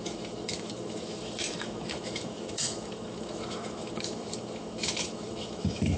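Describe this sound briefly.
Plastic parts of a Transformers Twin Twist action figure clicking and snapping irregularly as its joints are twisted and pieces pulled apart and fitted by hand, with a few sharper, louder snaps.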